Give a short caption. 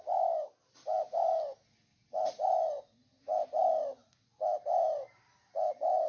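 Spotted dove cooing.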